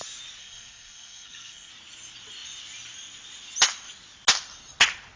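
A large flock of blackbirds calling and chattering, then three loud, sharp bangs a little over half a second apart near the end, meant to scare the flock; after the bangs the flock's calling falls away.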